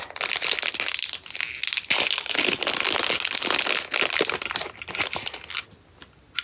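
A clear plastic packaging bag crinkling and crackling as hands work a small toy makeup palette out of it, with one sharp click about two seconds in. The rustling dies away about five and a half seconds in, with one short last crinkle a second later.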